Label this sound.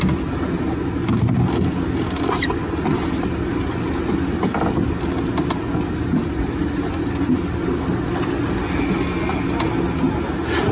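fishing tackle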